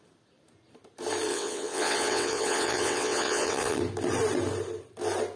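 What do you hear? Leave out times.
Makita electric drill driving a self-drilling screw into an aluminium door frame.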